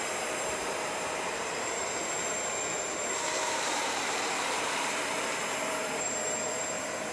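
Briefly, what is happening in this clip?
Bissell ProHeat 2X Revolution Pet Pro carpet cleaner running steadily while being pushed over carpet: an even motor rush with a steady high whine over it.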